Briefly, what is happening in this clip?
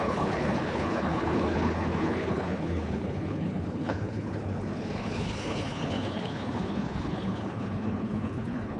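Large straight-eight engine of a 1935 Duesenberg SJ Speedster running as the car drives off, its pitch rising and falling several times as the revs change.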